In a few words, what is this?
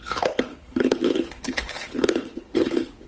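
ice chewing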